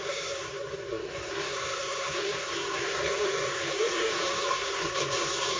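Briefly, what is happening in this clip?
Steam locomotive's whistle blowing one long, loud blast of several notes at once, wavering briefly in pitch a few times.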